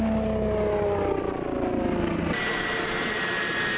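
Eurocopter X3 hybrid helicopter passing by at high speed, the pitch of its rotor, propellers and engines falling as it goes past. About two-thirds of the way through, the sound switches to the X3 running on the ground, with a steady high turbine whine.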